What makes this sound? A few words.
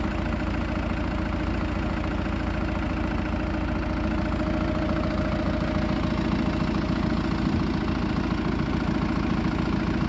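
tractor engine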